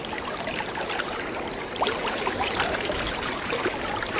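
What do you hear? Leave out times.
Shallow river water running and trickling over a riffle, with small splashes here and there.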